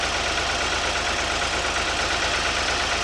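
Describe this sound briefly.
Tractor engine idling steadily, kept running to circulate methyl hydrate through the hydraulic oil, which is suspected of holding frozen water.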